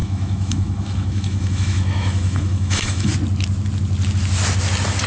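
Steady low electric hum of a Motorguide Xi3 trolling motor running on the kayak, with one sharp click about three seconds in.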